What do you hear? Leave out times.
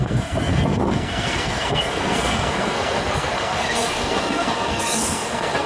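GBRf Class 66 diesel locomotive passing close by with a container freight train.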